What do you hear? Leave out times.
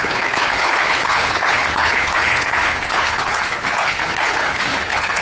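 Ringside audience applauding steadily: a dense patter of many hands clapping.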